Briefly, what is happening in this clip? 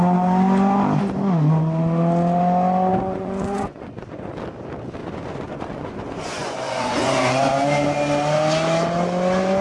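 Rally car engines heard in two separate passes, each revving hard as the car accelerates out of a hairpin, the pitch climbing steadily.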